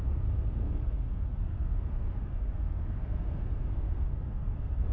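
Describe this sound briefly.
Heavy wind rush on the microphone at speed, over the whine of a 3000-watt DIY e-bike's electric motor.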